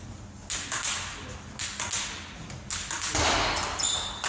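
Table tennis ball clicking off bats and the table during a serve and rally, the hits coming in quick pairs. A louder thump about three and a half seconds in.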